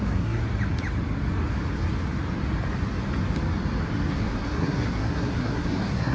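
Steady street traffic noise, with a vehicle's low engine hum that fades after about a second.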